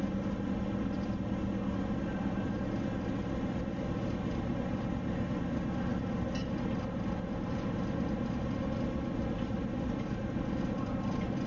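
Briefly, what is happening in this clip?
Cross-Channel car ferry's engines and machinery droning steadily under way, a low hum with several steady tones, heard from the open deck.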